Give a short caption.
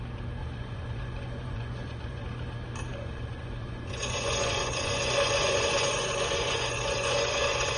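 Bench grinder motor running with a steady hum.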